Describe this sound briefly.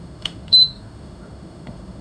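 Touch control panel of a Hutt D9 dual-basket air fryer beeping at each button press as the cooking time is set.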